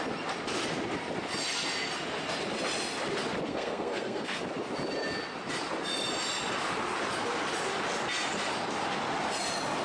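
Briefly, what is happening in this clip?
Freight train of covered hopper cars rolling past: a steady rumble of steel wheels on rail with clicking over the joints, and short high-pitched wheel squeals again and again.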